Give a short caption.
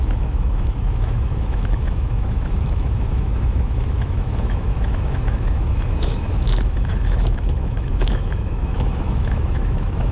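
Steady wind buffeting the microphone of a camera moving at speed down a road, with low rumble underneath and a few light knocks.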